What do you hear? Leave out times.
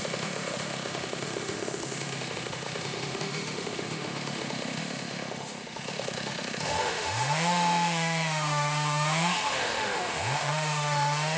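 Stihl two-stroke chainsaw cutting through a felled tree trunk.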